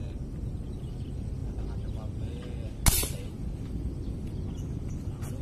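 An air rifle fired once: a single sharp shot about two and a half seconds in, which fades quickly.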